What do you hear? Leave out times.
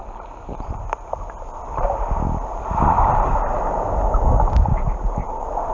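Muffled sloshing and gurgling of shallow sea water around a camera held under the surface, dulled by its waterproof housing, with small knocks and swells.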